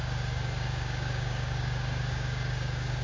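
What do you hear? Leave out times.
An engine idling steadily with a constant low hum, with a few faint clicks over it.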